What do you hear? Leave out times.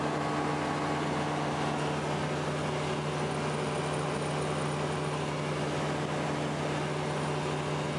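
FlightStar ultralight's two-stroke engine and propeller droning steadily in level flight, its pitch unchanging, with air rushing past the open cockpit.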